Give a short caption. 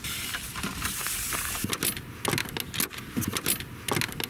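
Latch clips on a James Baroud hard-shell rooftop tent being undone by hand.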